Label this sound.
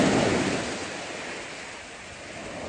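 sea waves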